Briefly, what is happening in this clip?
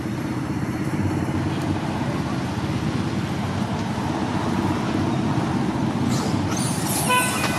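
A motor vehicle running steadily close by.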